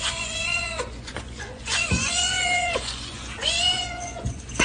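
Domestic cat meowing: three long meows of about a second each, then a short one near the end.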